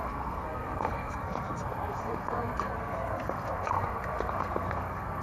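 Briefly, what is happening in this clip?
Pickleball paddles striking plastic balls: sharp, irregular pops, some louder than others, over a murmur of distant voices.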